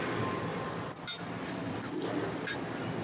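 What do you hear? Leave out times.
Metal spatula clinking and scraping against a flat steel roti griddle as a roti is turned and pressed: a string of sharp, irregular metallic clinks, some ringing briefly.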